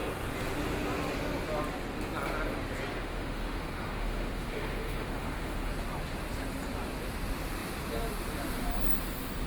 Shandao Temple Station, Taipei - walking out of the Station
From the start out of the station platform, Then on the road to the ground floor, Binaural recordings, Sony PCM D50 + Soundman OKM II